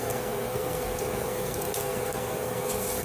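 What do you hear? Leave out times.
Salmon patties sizzling in hot olive oil in a nonstick skillet: a steady frying hiss, with a few faint clicks as more patties go into the pan.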